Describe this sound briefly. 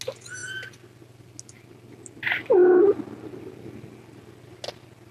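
Cats meowing.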